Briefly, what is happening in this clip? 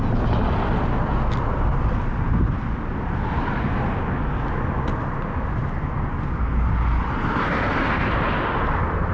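Road traffic passing.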